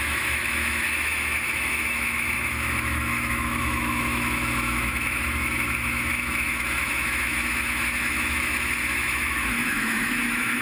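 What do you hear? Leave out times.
Extra 330 LC aerobatic aircraft in flight, heard from a wing-mounted camera: its six-cylinder piston engine and propeller drone steadily under a loud rush of airflow over the microphone.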